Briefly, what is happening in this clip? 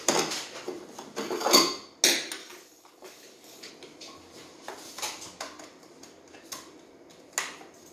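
Irregular clinks, taps and knocks of hand tools, screws and metal and plastic parts being handled while a toy ride-on motorbike's wheel and hub are fitted by hand.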